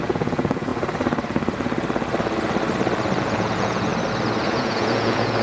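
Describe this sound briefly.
Firefighting helicopter's rotor blades chopping fast over its turbine, loud and steady.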